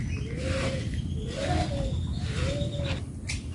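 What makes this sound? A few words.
broom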